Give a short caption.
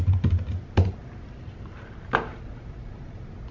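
Keys tapped on a slim aluminium Apple wireless keyboard.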